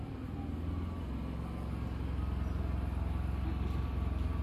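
An engine running steadily, a low rumble with a faint steady hum over it.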